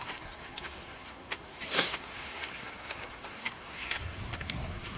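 Eating sounds at a table: chewing and scattered light clicks of utensils on bowls, with a short louder noise about one and a half seconds in and a low rumble near the end.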